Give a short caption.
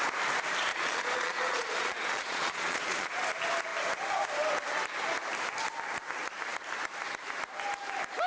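Crowd applauding, with many hands clapping in quick succession and a few voices calling out over it.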